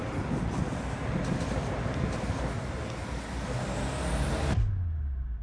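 Street traffic noise: a road vehicle running close by, a low rumble under a steady hiss. About four and a half seconds in, the upper part of the sound cuts off suddenly, leaving only a muffled low rumble that drops in pitch.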